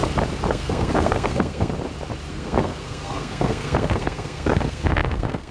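Wind buffeting the microphone inside a moving open-sided tuk-tuk, over the steady low drone of its small engine, with many short knocks and rattles throughout.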